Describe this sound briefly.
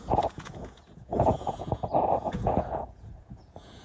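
Firewood logs being shifted on plastic sheeting in a car's back seat: scattered knocks and rustles.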